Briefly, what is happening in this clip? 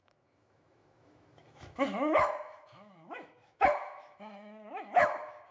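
Beagle barking again and again.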